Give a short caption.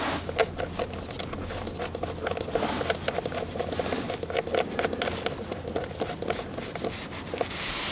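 Light, irregular clicks and taps of cable clips being handled and fitted on the terminals of a pair of 6-volt batteries, with faint rustling.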